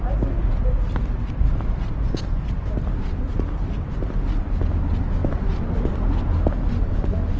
Oberwallstraße, Berlin, Germany - night, walking
Sonopoetic paths Berlin